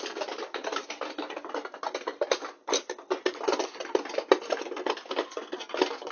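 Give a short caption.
Rapid, irregular clicking and tapping: many small, sharp taps in quick succession.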